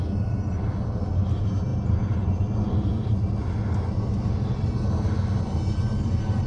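Steady low wind rumble on the microphone, over the faint, even whine of a UMX A-10 Thunderbolt II model's twin electric ducted fans flying high overhead.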